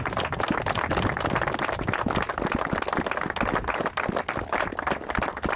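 A small group of rugby players clapping their hands in applause, a dense, even patter of claps.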